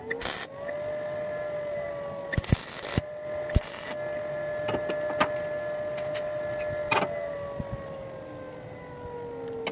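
Electric angle grinder running free: its whine spins up quickly just after the start, holds steady, then slowly falls in pitch as it coasts down near the end. A few short loud noisy bursts come in the first few seconds.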